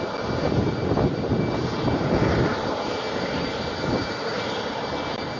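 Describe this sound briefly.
Jet aircraft noise on an airport apron.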